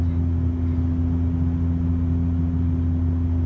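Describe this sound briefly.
Cabin drone of a Dash 8 Q400 turboprop's Pratt & Whitney PW150A engine and six-bladed propeller, heard through the cabin wall beside the nacelle: a loud, steady hum with a low throb.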